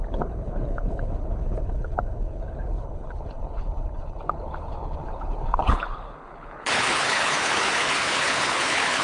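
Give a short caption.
Muffled, low rumble of a mountain stream heard with the microphone under water.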